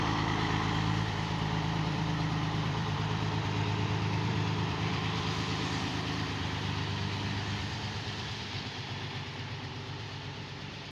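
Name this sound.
fire truck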